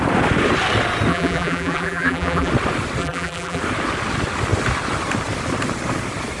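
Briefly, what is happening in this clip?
Ocean surf breaking and washing up a sandy beach, a steady rushing, with wind buffeting the microphone.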